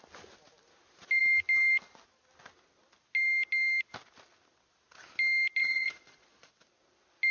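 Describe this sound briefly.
Hunting dog's beeper collar in point mode.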